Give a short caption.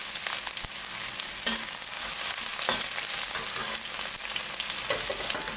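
Chopped shallots and garlic sizzling in hot oil in a non-stick pan. A few clicks and scrapes come from a stainless-steel spatula as they are stirred.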